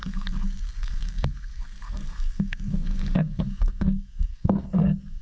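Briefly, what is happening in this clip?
Muffled underwater noise from a submerged GoPro: a heavy water rumble with many clicks and knocks as the water moves around the camera housing.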